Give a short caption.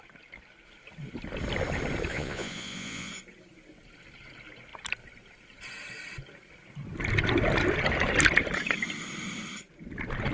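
Scuba diver breathing underwater through a regulator.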